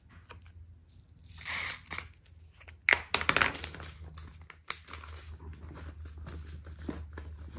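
Small plastic drill bags crinkling and rustling as they are handled, with a run of sharp clicks and taps about three seconds in, over a low steady hum.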